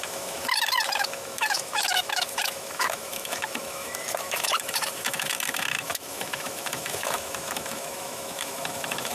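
Chisel and router plane cutting a shallow mortise in wood, in short, squeaky scraping strokes that come in bunches and thin out near the end.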